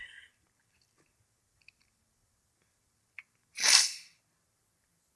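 A single short sneeze about three and a half seconds in, loud and sudden, after a soft breathy hiss near the start.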